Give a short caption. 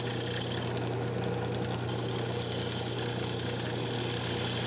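Wood lathe running with a steady motor hum while a hand-held turning tool cuts a small spinning wooden box blank. The cutting hiss comes and goes in several passes as the tool is pressed in and eased off.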